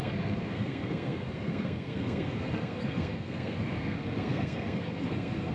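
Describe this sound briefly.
Steady, loud cabin noise of a jet airliner in flight: the underwing turbofan engine and rushing airflow heard from inside the cabin, with a faint steady high whine over the low noise.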